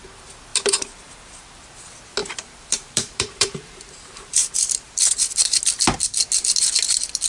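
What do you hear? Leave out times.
Metal wrench parts being handled and lifted out of a vibratory tumbler's dry media, with scattered clicks and clinks of metal and plastic.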